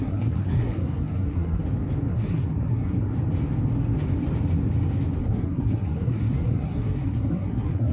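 Steady low rumble of engine and road noise heard from inside a moving road vehicle, with no changes in speed or gear.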